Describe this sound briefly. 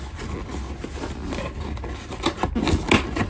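Hands handling a cardboard kit box and its paper contents as the box is closed: a run of light taps, scrapes and rustles.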